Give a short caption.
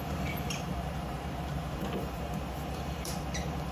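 Metal lathe running with the cutting tool taking a light cut on a steel bar held in a four-jaw chuck: a steady motor hum with scattered sharp ticks.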